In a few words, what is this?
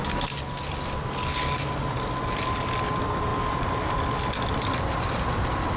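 carabiner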